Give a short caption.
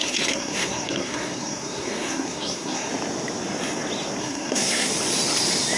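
Golden retrievers swimming in a river, the water splashing a few times, over a steady high drone of summer insects.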